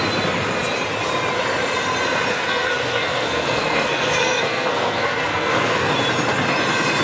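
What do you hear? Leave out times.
Intermodal freight train's stack and trailer cars rolling past at speed: a steady, loud rumble and rattle of steel wheels on rail, with thin high whining tones from the wheels over it.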